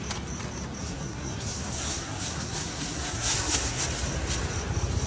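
A thin plastic bag crinkling and rustling as it is handled, mostly in the second half, over a steady low rumble and a thin high whine.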